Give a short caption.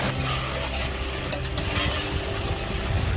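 Chicken in sauce sizzling in a wide iron pan over a wood fire: a steady frying hiss that changes abruptly several times, with scattered clatter from a spatula.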